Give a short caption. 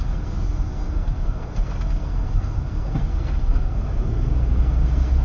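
Low rumble of a car's engine and tyres heard inside the cabin while driving, with a few light knocks.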